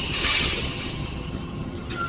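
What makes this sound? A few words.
train air hiss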